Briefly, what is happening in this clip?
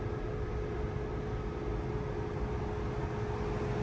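Box truck driving at highway speed, heard from inside the cab: steady engine and road noise.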